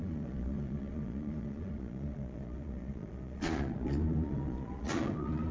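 Electric slewing drive of a 1950s wharf crane heard from the operator's cab: a steady low hum and rumble, joined in the second half by several sharp clunks from the cab controls and a faint whine that rises slowly.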